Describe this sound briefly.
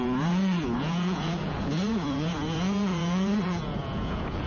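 Motocross bike engine racing, revving up and down over and over as the throttle is opened and shut.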